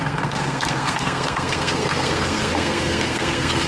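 Car engine running low and steady, heard from inside the cabin, with a few faint clicks and one sharper click about one and a half seconds in.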